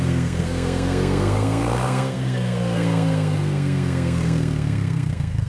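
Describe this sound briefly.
Honda ADV 150's single-cylinder engine running through a Yoshimura exhaust with a dB killer insert fitted. It idles, is blipped several times.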